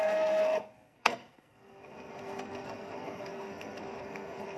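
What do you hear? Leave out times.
Canon PIXMA G2411 inkjet printer's mechanism working through a cleaning cycle to refill its empty ink tubes. It opens with several clicks and clacks and a brief hum.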